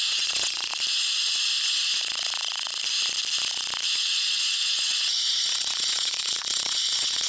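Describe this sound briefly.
Steady high hiss with faint, scattered light clicks and scrapes of a hot steel rod being shifted and bent against an anvil.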